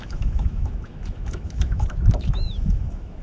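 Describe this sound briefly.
Kayak paddling on a calm lake: scattered paddle splashes, drips and water lapping against the hull.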